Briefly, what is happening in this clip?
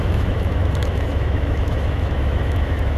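Steady blizzard wind rushing over the microphone, mixed with the low, even rumble of a snow plow truck's engine idling.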